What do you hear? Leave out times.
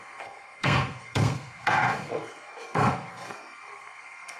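A large kitchen knife chopping raw chicken on a wooden chopping board.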